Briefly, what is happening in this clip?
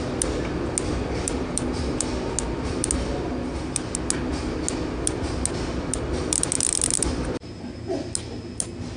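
Industry Nine Hydra freehub body ratcheting as it is turned by hand.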